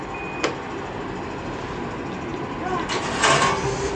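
A short high beep from a Hitachi elevator's car-panel floor button confirming the press, with a sharp click just after it. Near the end comes a louder, noisier stretch of sound.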